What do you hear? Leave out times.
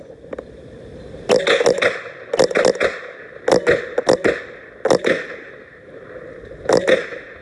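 A .22 rimfire rifle firing a long, irregular string of sharp shots, some singly and some in quick runs of two to four.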